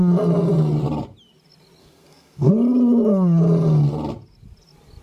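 Male lion roaring: long calls that rise and then fall in pitch, one ending about a second in and a second one lasting nearly two seconds in the middle, with short pauses between.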